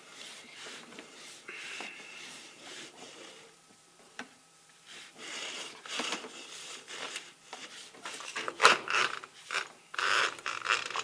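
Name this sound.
sewer camera cable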